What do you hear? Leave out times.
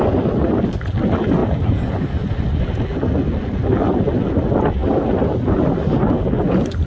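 Wind buffeting an open phone microphone.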